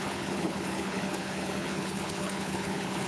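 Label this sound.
excavator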